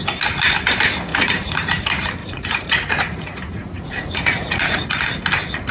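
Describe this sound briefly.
White plastic sections of an MII Ret Cam retinal camera handled and screwed together: faint, irregular small clicks and ticks of plastic on plastic as a long screw is turned by hand to join the parts.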